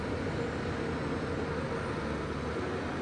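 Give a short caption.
Diesel engines of Shantui crawler bulldozers running steadily under load while pushing mud.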